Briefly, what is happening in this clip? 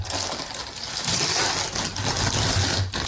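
Plastic bag crinkling and rustling in irregular flurries as it is handled, a packet of cross-stitch embroidery threads.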